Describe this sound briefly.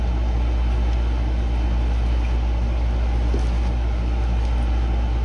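A steady low hum that holds even throughout, with no other distinct sound.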